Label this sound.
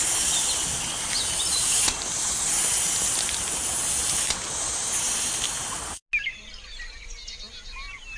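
ambience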